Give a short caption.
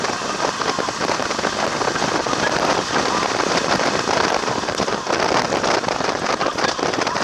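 Wind rushing and buffeting on the microphone of a camera mounted on a moving motorcycle, a dense crackling roar over the bike's running noise.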